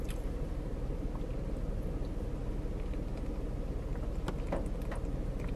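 Steady low rumble inside a car cabin, with a few faint clicks and swallows as a man drinks from a plastic water bottle.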